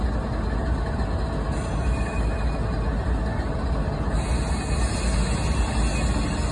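Diesel-electric freight locomotives running light through a rail yard, a steady low engine rumble as they draw closer.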